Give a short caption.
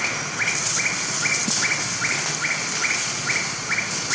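Forest ambience.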